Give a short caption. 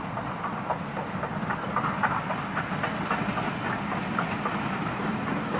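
Southern Railway Schools class 4-4-0 steam locomotive no. 925 'Cheltenham' hauling a passenger train past: steady chuffing from its three-cylinder engine mixed with the rattle of wheels on the rails.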